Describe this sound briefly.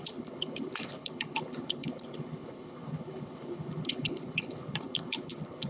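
Three glass test tubes held together in one hand, clicking against each other as they are shaken to dissolve solid samples in ethanol: quick runs of light ticks broken by short pauses, with a few sharper clinks.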